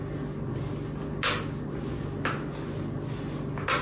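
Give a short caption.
A rolling pin working a block of laminated dough on a glass countertop.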